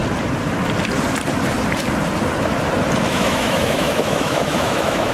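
Sea surf breaking and washing up over a pebble beach, a steady rushing of water that swells louder as a wave runs in about three seconds in.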